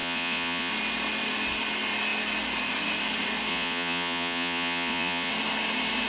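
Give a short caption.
Electric centrifugal juicer running with a steady motor whine.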